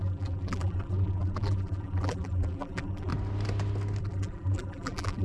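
Boat motor running steadily with a low hum, with irregular sharp knocks and taps over it.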